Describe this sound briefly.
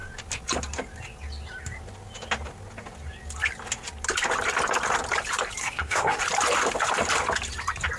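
A hand sloshing and splashing through the water of a small, shallow stone-lined pond, stirring up the dirty water to clean it out.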